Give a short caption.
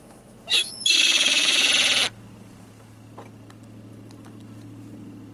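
Gulls calling.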